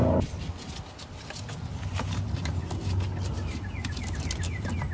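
Scattered light clicks and knocks of hands and tools working on the engine's fuel pump bolts, with a bird chirping in quick falling runs twice. A loud low hum cuts off abruptly about half a second in.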